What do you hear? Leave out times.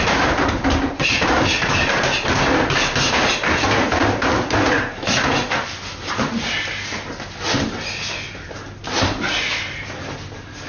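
Boxing gloves striking punching bags, a rapid run of thuds and slaps.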